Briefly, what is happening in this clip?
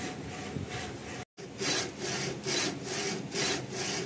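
A4 UV flatbed printer printing onto a slipper: the print-head carriage shuttles back and forth in a fast, even, repeating swish over a steady motor hum.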